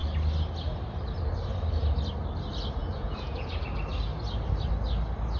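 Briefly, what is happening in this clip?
Mixed songbird chorus: many small birds chirping and singing throughout, over a steady low wind rumble on the microphone, with a few louder gusts thumping.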